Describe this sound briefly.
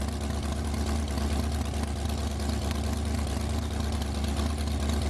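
Dragster engine idling steadily.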